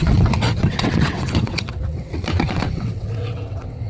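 Small plastic bottles and cardboard boxes knocking and rustling as they are sorted by hand in a cardboard box: a run of light clacks and knocks that thin out after about three seconds.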